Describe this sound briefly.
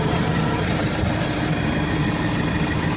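Claas Arion 440 tractor's diesel engine running under load, heard from inside the cab, while it pulls a four-furrow plough.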